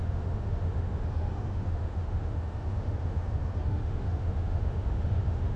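Diesel locomotive of a passenger express train giving a steady, deep rumble as the train gets under way out of the station.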